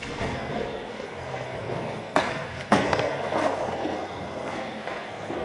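Skateboard wheels rolling over the ramps. About two and a half seconds in come two sharp knocks of the board hitting the ramp, half a second apart and the loudest sounds here.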